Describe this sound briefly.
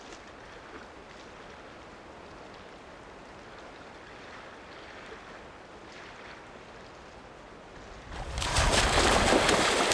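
Soft water-and-wind ambience.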